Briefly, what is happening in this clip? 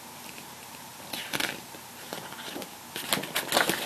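Paper pages of a picture book being opened and turned by hand: a series of short, soft rustles and flaps of paper.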